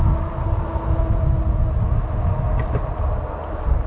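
Wind buffeting the microphone of a moving e-bike in gusty, uneven rumbles, with a fainter steady whine from the RadRover Step-Thru's hub motor underneath.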